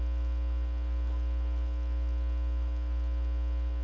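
Steady low electrical mains hum in the microphone signal, with fainter steady tones above it and no other sound.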